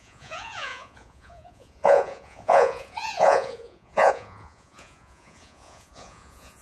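A dog gives a short whine, then barks four times in quick succession, loud and sharp.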